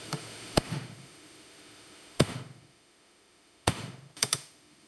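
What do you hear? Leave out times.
Tools and parts being handled during a machine restoration.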